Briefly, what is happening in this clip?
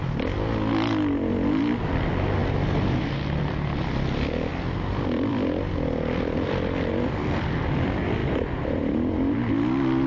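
Motocross bike engine being ridden hard on a dirt track, revving up and down continuously as the rider works the throttle and gears.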